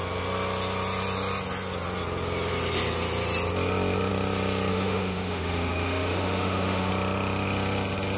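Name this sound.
brush cutter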